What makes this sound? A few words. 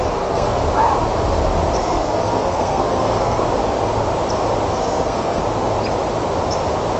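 outdoor ambience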